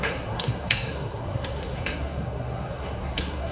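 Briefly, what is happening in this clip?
Scattered metallic clinks and taps of a hand tool at the distributor hold-down clamp of a Chevelle's V8 as the distributor is locked down, over a low steady hum.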